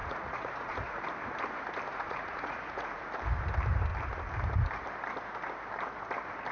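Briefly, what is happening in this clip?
Audience applauding steadily as a continuous patter of many hands clapping.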